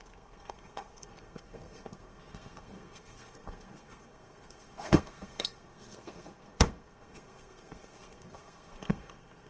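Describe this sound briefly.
Scattered clicks, taps and knocks of plastic and metal as a Vertex VX-3200 mobile radio's chassis and faceplate are handled and taken apart by hand.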